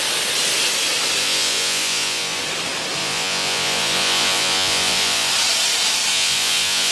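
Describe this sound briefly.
Steam hissing steadily from the LNER A3 Pacific locomotive Flying Scotsman, with a few brief dips in loudness.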